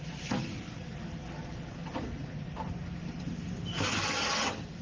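Cordless drill briefly driving a screw into the sheet-steel frame of a metal cabinet, a short burst of under a second near the end, after a few light metal clicks of the screw and bit being set.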